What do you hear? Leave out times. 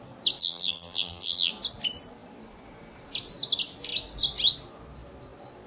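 Grey singing finch singing.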